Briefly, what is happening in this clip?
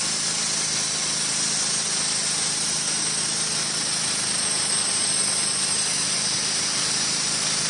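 Wood-Mizer LT35 hydraulic sawmill running steadily at full speed, its band blade sawing lengthwise through a squared log, with a constant engine hum under the hiss of the cut.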